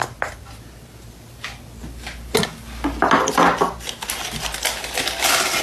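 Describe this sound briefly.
A wooden spatula scraping and tapping lemon zest off a grater over the mixing bowl.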